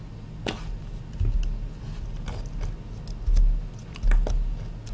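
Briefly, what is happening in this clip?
Scattered sharp clicks of a computer mouse and keyboard, about a dozen.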